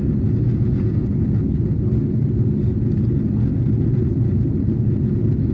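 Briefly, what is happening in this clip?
Airbus A330-300 cabin noise in flight on descent: a steady low rumble of engines and airflow heard from a window seat over the wing.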